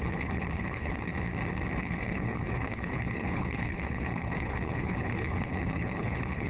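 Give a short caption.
Claas Mercator combine harvester running, a steady, unbroken mechanical drone with a constant whine.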